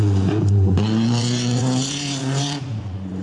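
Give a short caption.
Opel Corsa rally car's engine revving hard and shifting up and down as it drives past on a gravel stage, heard over several cut-together passes.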